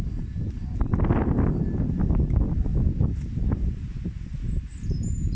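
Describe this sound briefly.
Wind buffeting the microphone: a loud, gusting rumble that comes and goes throughout. Now and then faint birds chirp.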